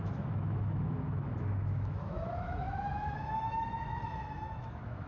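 A single siren wail: one tone rises over about a second, starting about two seconds in, then slowly falls away and fades. A low steady rumble is heard before it.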